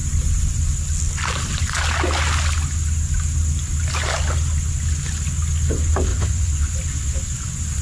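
Steady low rumble on a bass boat's deck with a high steady hiss, broken by a few short swishes, the loudest about one and a half seconds in, as the angler casts and works a fishing rod.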